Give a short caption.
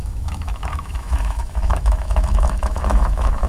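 Hot tea poured from a kettle into a stainless steel camping mug.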